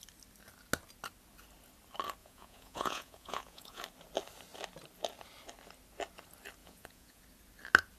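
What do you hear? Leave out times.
Lumps of dry white clay being bitten and chewed: irregular sharp crunches, with a few much louder bites standing out among quieter chewing.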